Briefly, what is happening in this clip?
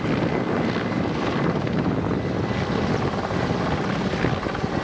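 Firefighting helicopter flying over a wildfire, its rotor beating in a loud, steady rhythm as it carries and drops a water bucket.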